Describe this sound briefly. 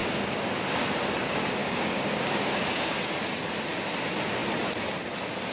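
Heavy storm rain with strong wind.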